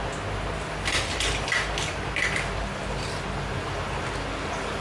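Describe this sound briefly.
A few light clicks and taps of watercolour paint tubes being handled in their box.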